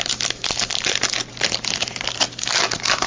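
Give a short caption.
A foil trading-card pack wrapper being torn open and crinkled by hand.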